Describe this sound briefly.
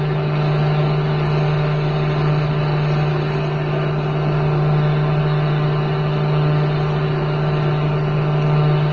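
Pulsed TIG welding arc on copper at about 115 amps.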